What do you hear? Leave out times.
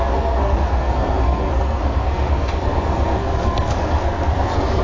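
Steady low rumble of a passenger train running at speed, heard from inside the carriage, with a faint steady hum in the midrange.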